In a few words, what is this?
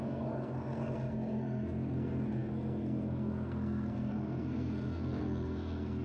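motorboat engine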